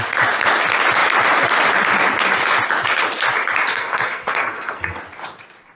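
Audience applauding, a dense patter of many hands clapping that starts suddenly and fades away over the last couple of seconds.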